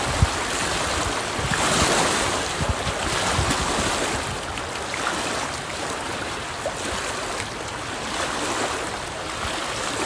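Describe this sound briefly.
Small lake waves lapping and splashing against a rocky shoreline.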